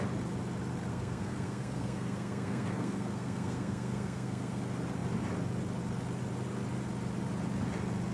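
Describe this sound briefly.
Automatic paper sewing and folding machine running.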